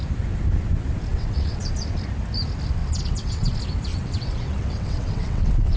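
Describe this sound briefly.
Outdoor ambience.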